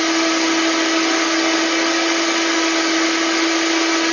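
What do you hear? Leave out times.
Steady room hum: one constant low tone over an even hiss.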